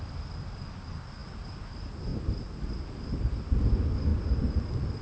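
Insects trilling steadily at a high pitch, with a low, irregular rumble underneath that grows louder about two seconds in.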